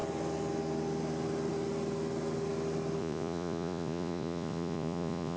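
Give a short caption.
Single-engine propeller plane's piston engine and propeller running steadily at climb power just after takeoff, heard from inside the cabin as a loud, even drone.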